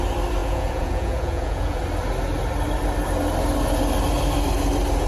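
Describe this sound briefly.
Class 185 diesel multiple unit arriving at a platform: the low rumble of its underfloor Cummins diesel engines and running gear as the carriages roll slowly past.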